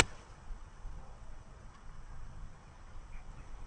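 A single sharp click of a 7 iron striking a golf ball, a clean strike, about a quarter of a second in. A low steady rumble follows.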